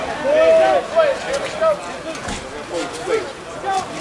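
Indistinct voices of several people talking and calling out, with a few sharp knocks among them.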